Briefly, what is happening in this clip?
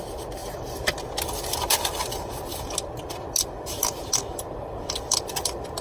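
A fast-food drink cup being handled and drunk from without a straw, with scattered sharp clicks and scrapes of the cup and its lid, over a steady low rumble.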